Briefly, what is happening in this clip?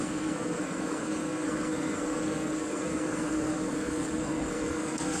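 Black plastic spatula stirring vegetables in a nonstick wok.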